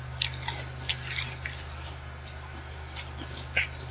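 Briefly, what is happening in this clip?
A person chewing close to the microphone: soft wet mouth clicks and small crackles.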